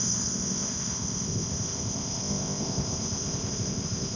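Insects droning steadily at a high, unbroken pitch over a constant low rumble.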